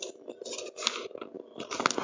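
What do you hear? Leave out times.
Spirit box radio sweeping through stations: dense crackling static chopped into short bursts.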